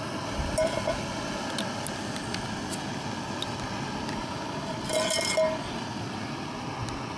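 Steady wind noise on the microphone, with a few light metallic clinks about a second in and again around five seconds in from a stainless steel camp pot and its wire handle being handled.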